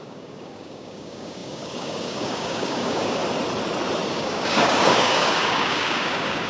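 Sea waves washing in: the surf swells over several seconds, is loudest as a wave breaks about four and a half seconds in, then slowly eases off.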